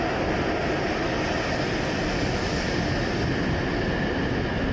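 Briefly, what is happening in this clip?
W7 series Shinkansen train arriving and slowing past the platform at its terminus.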